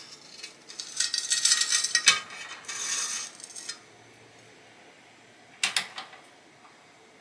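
Metal tools and the freshly fired enamelled copper bowl scraping and clinking as the bowl is slid off a metal spatula onto a mesh pad. A couple of seconds of clattering with a sharp clink in the middle, then a few more light clicks near the end.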